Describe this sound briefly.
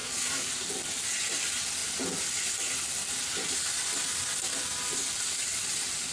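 Pieces of bain fish and spice paste sizzling in mustard oil in a pan while being stirred with a spatula, the masala being fried down (kosha). The sizzle swells and eases as the pieces are turned, with occasional scrapes and knocks of the spatula on the pan.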